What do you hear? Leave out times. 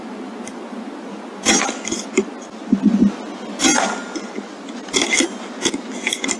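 Sharp cracks and metallic clicks from a .22 Airmaks Krait L PCP air rifle.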